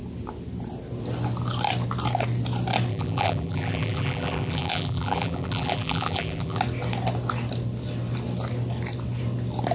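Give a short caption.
A dog chewing and crunching a chicken foot, with irregular sharp crunches of the small bones and gnawing between them.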